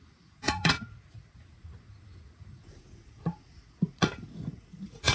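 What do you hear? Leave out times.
Cookware clinking and knocking: about eight sharp clinks spread through, some ringing briefly.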